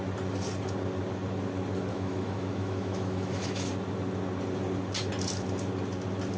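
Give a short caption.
Steady low mechanical hum that does not change, with a dozen or so scattered sharp clicks and taps over it.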